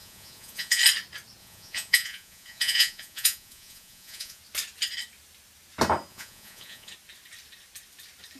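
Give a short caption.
Irregular metallic clinks and taps from a spanner and a hand-held brake pipe flaring tool being worked on a copper brake pipe.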